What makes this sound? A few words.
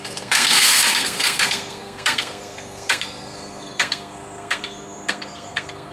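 crossing barrier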